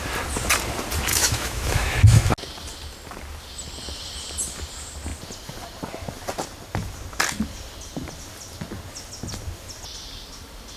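Footsteps on a rainforest trail, with low rumble from the camera microphone and a sharp knock about two seconds in. After that it turns much quieter: scattered faint steps and a faint high hum that comes and goes.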